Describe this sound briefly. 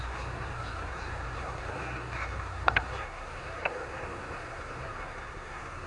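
Distant farm tractor engine running steadily under load while ploughing, a low continuous rumble. A few sharp clicks come through it.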